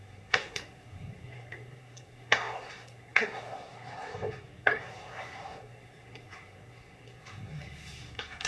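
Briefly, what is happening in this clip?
A ladle stirring coconut milk in a metal pan, knocking against the pan now and then with several sharp, irregularly spaced clinks.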